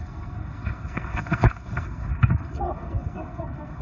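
Quick running footsteps on grass, then a sharp, loud kick of a soccer ball about one and a half seconds in, followed by a softer thump about a second later.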